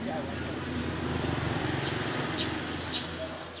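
Street traffic noise with a motorbike engine running steadily, and faint voices in the background.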